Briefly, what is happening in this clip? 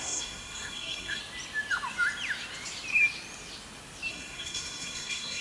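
Wild birds calling and chirping in bushland, with many short high notes.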